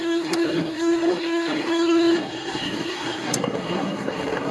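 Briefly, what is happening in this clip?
Jet engines of an Airbus A330-200, General Electric CF6-80E1 turbofans, running at taxi power as the airliner taxis.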